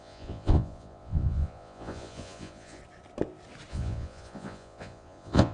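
Hardback books set down in stacks on a wooden model railway baseboard, weighting freshly glued track: a knock about half a second in and a louder one near the end, with soft footsteps and shuffling between.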